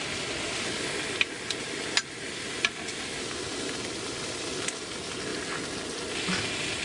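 Food sizzling steadily in a frying pan, with a few sharp clicks.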